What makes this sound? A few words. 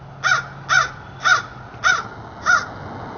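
crow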